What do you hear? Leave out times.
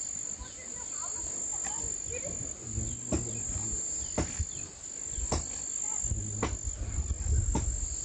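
A steady high insect trill with low wind rumble and repeated sharp snaps as a water buffalo calf crops grass.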